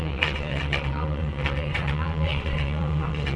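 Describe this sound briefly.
Interior running noise of a street tram on the move: a steady low rumble from the wheels on the rails.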